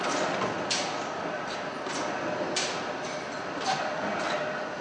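A few sharp metallic strikes, irregularly spaced about a second apart, over a steady hum of factory machinery: a forging hammer working a red-hot steel spade blank between its dies.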